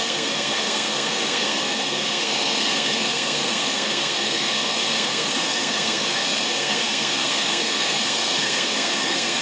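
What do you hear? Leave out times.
Steady hiss of air from a hot air rework station nozzle, blowing on a chip to melt its solder so it can be lifted off the board.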